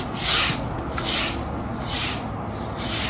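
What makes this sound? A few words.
broom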